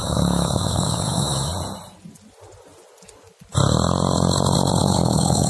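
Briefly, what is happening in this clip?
Pug puppy snoring while it sleeps.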